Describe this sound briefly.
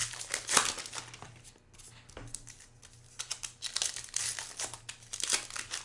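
Trading card pack wrappers from 2017 Topps Star Wars Journey to The Last Jedi hobby boxes being torn open and crinkled by hand, in irregular bursts one pack after another.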